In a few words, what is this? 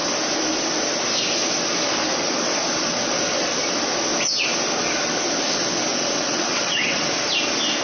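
bird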